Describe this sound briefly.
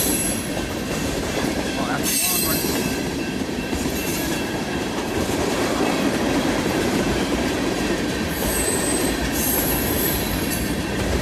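Freight train cars rolling past close by: a steady heavy rumble and clatter of wheels on rail.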